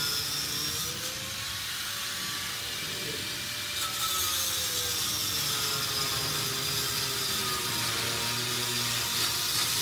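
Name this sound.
angle grinder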